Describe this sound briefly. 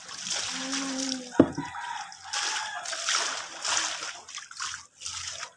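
Laundry being rinsed by hand in a basin of soapy water.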